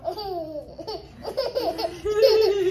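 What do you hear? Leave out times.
A baby laughing while being dangled upside down and kissed, in a string of short pulses, with adult laughter mixed in.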